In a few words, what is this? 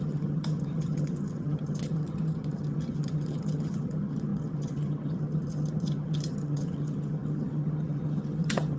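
handling noise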